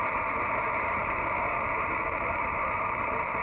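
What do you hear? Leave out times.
Cobra 148 GTL CB radio receiving lower sideband on the 11-meter band, its speaker giving a steady rush of static with no station transmitting.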